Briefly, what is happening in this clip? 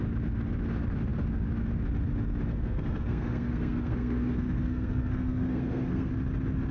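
Triumph Speed 400's single-cylinder engine running hard at highway speed.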